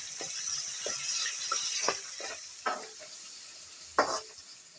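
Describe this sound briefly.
Spatula clinking and scraping in a wok.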